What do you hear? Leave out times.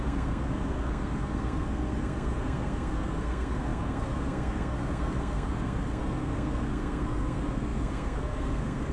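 A car cruising at steady speed on a paved road: an even drone of engine and tyre noise with a faint steady hum, unchanging throughout.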